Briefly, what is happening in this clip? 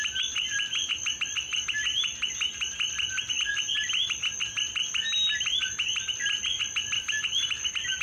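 Dense chorus of many coquí frogs calling over one another, short high notes repeating rapidly and overlapping without pause. A steady high-pitched tone runs underneath.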